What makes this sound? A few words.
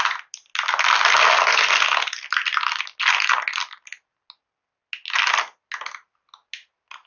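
plastic wrap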